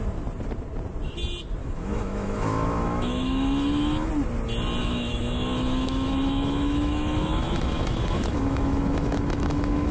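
TVS Apache RR 310's single-cylinder engine running under load while riding. Its pitch climbs, drops suddenly at a gear change about four seconds in, climbs slowly again, and holds steady near the end.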